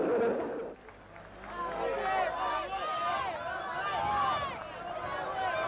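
A noisy stretch of crowd sound for about a second. After a brief dip, several raised voices talk over one another for a few seconds, with crowd noise behind them.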